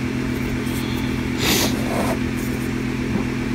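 A steady low hum from a motor or electrical appliance, with a brief rustling noise about one and a half seconds in.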